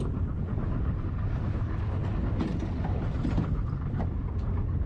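Boat engine running steadily at trolling speed under wind and water noise, with scattered light clicks and knocks.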